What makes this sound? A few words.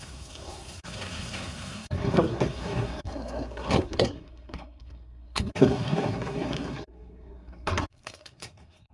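sink tap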